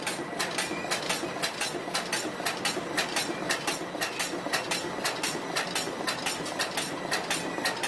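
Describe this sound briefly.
Corrugated-box crash-lock-bottom folder-gluer machine running, its mechanism making a fast, even clatter.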